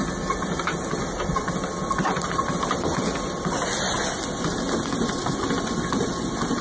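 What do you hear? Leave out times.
Treadmill running steadily at about 1.5 mph, its motor and belt giving a steady mechanical hum, with light irregular ticks from a dog's paws stepping on the moving belt.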